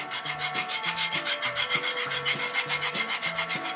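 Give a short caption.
A lemon being zested: the peel rubbed quickly back and forth against a grater in rapid, even strokes.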